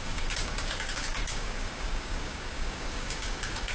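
Keys of a handheld plastic calculator being tapped, faint light clicks: a quick run of them from about a third of a second in to a second and a half, then a few more near the end.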